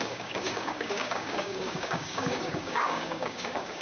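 Young children moving about and settling on the floor, with scattered footsteps and shuffles and a brief high child's voice about three seconds in.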